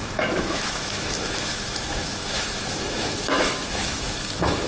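Flour-dusted chicken pieces frying with a faint sizzle in a non-stick pan of olive oil and onion over high heat, stirred with a wooden spatula that knocks against the pan three times, loudest about three and a half seconds in.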